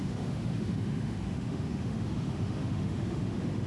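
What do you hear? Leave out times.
Dense road traffic of motorcycles and cars driving over a level crossing, a steady low engine rumble.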